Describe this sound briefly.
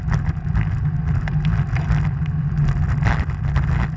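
Wind rushing over the microphone of an action camera on a moving bicycle: a loud, steady, deep rumble with frequent short crackles.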